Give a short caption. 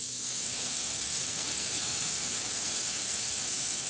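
SodaStream CO2 canister venting through its valve, the valve pin held down with a metal rod: a light click.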